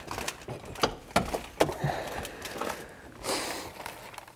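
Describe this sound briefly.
Rustling with scattered light clicks and knocks from a juvenile red-tailed hawk being handled.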